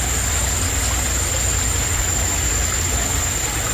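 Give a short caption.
Steady high-pitched insect drone.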